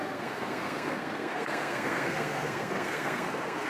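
Indoor swimming pool noise: a steady wash of splashing water with faint, indistinct voices.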